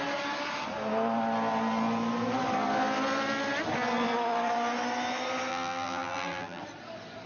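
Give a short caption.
Autocross race cars at full throttle: loud engines revving up and falling back repeatedly through gear changes, several heard together.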